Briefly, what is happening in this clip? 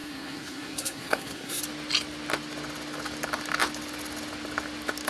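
Light, irregular metallic clicks and taps as small carburetor parts (screws, jets, float bowl) are handled and set down on a 24 mm Mikuni carburetor and an aluminium tray during reassembly. A steady low hum runs underneath.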